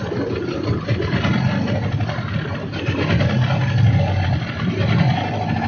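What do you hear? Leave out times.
A small fishing boat's engine running steadily as the boat moves along while trolling, with noise from wind and water over it.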